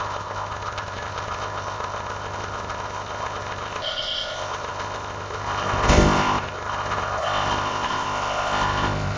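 Tractor engine idling steadily with a knocking beat, then revving up and running louder from about five and a half seconds in, with pitch rising and falling, before easing back near the end.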